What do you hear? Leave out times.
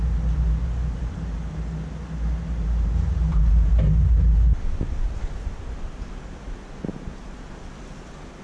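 Water in a large aquarium churned by a person netting a big fish, heard as a loud, low, muffled rumble with thumps.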